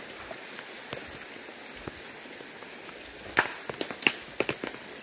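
Footsteps on loose river stones, with sharp clacks of rock against rock: a few scattered steps at first, then a quicker run of clacks about three and a half seconds in. A steady high-pitched drone runs underneath.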